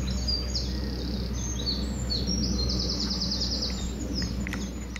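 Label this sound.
songbirds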